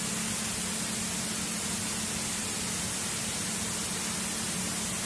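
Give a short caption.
Soybean cleaning-line machinery running with beans streaming through its outlets: a steady, loud hiss over a constant low hum.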